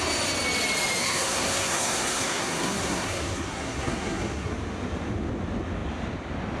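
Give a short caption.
Twin-engine jet airliner on landing approach passing low overhead.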